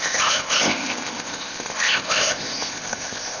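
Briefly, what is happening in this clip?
HPI Savage XL Flux RC monster truck's brushless electric motor whining in several throttle bursts, with its tyres hissing on wet asphalt.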